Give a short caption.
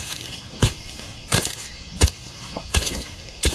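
Steady chopping.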